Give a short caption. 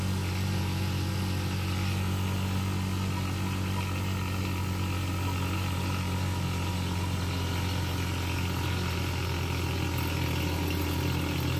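Engine of an open-sided passenger vehicle running steadily on the move, heard from the passenger seat.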